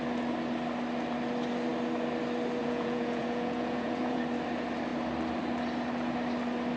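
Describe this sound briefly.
A steady mechanical hum with several constant tones over a continuous hiss, and a few faint clicks.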